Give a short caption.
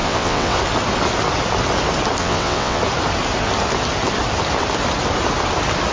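Steady rain: an even, unbroken hiss with scattered sharp ticks of individual drops.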